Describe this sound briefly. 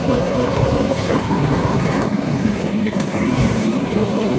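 A small 15-inch gauge ride-on locomotive running past on its track: steel wheels rumbling and clicking on the rails. It grows louder as it approaches.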